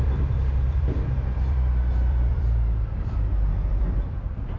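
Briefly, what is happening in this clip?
Heavy truck driving over a gravel road: deep, steady engine and drivetrain rumble with knocks and rattles from the bumps.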